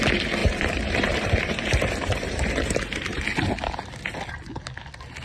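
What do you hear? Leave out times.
Mountain bike rolling fast over a gravel and dirt trail: tyres crunching on loose stones and the bike rattling and knocking over bumps.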